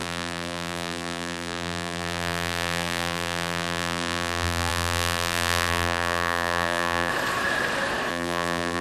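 Steady rushing noise of a moving road vehicle, swelling slightly around the middle, with a faint thin high tone in the second half.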